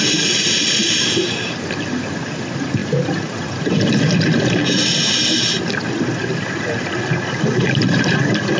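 Scuba regulator breathing underwater: a long hiss of exhaled bubbles at the start and a shorter one about five seconds in, with low bubbling and gurgling between.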